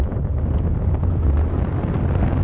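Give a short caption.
One Design aerobatic plane's propeller engine running through the landing rollout, with steady, heavy wind and propwash buffeting rumbling on the cowl-mounted camera's microphone.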